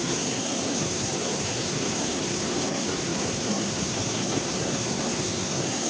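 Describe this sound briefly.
Steady rushing of a wide, many-stepped cascading waterfall: an even, unbroken roar of falling water with a high hiss on top.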